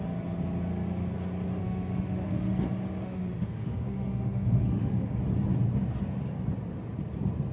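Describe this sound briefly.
Car engine and road noise heard from inside the cabin of a moving car: a steady low hum under a rushing noise.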